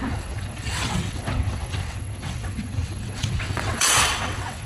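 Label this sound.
rapier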